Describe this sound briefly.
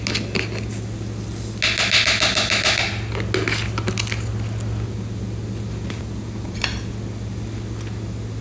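Small plastic toys and containers handled and opened by hand.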